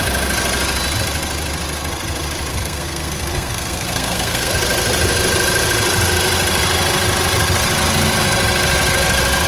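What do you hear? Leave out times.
Audi A3 2.0 FSI four-cylinder petrol engine idling steadily, heard close up in the open engine bay.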